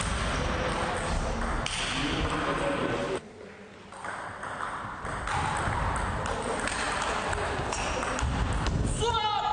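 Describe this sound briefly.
Table tennis rally: the ball clicking rapidly back and forth off the paddles and the table, stroke after stroke.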